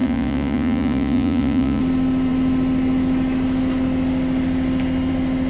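Steady hum of a running diesel generator, an Onan 7500 quiet diesel set powering the truck's studio, with one steady low tone; a single short click near the end.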